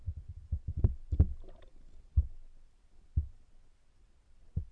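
Dull, irregular low thumps and knocks heard underwater: several close together about a second in, then single ones spaced out.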